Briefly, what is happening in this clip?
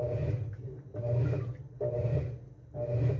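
Top-loading washing machine agitating in the wash cycle.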